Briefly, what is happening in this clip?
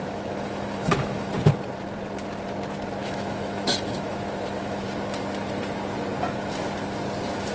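Flat rice noodles (kway teow) frying in a nonstick pan.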